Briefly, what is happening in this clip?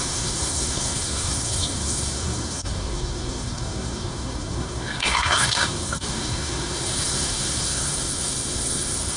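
Hot oil sizzling faintly and steadily as nuts deep-fry in a steel strainer basket set in the pan.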